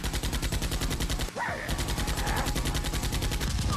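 Rapid automatic gunfire, a fast, even stream of shots that breaks off for a moment about one and a half seconds in and then carries on.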